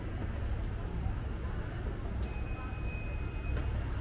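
Escalator running with a steady low rumble, under the general murmur of a busy shopping mall; a faint, thin high tone comes in about halfway.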